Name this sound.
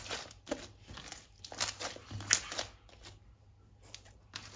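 slime materials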